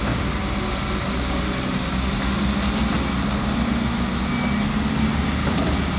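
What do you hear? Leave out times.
Heavy diesel earthmoving machinery running steadily.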